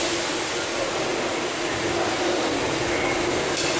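Gimson steam beam engines running together: a steady mechanical sound of working steam machinery, with a single sharp knock near the end.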